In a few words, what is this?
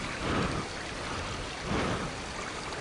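water trickle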